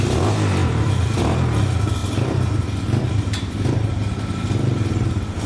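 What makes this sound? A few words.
dirt bike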